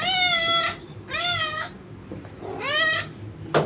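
Domestic cat meowing three times, each call about half a second long, as it waits to be fed. A single sharp tap sounds near the end, over a low steady hum.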